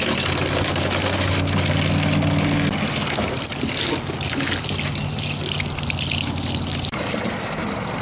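Water from a garden hose pouring into the mouth of a plastic milk jug and splashing, as the jug is flushed through to check that it still drains.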